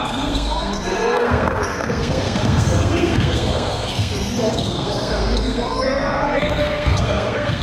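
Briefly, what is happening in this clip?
A basketball bouncing on a hardwood gym floor, heard among players' voices and calls in a large gymnasium.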